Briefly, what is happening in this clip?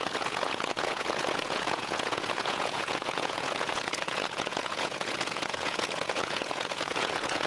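Hail and heavy rain falling on a camping tarp: a loud, steady, dense patter of countless small impacts.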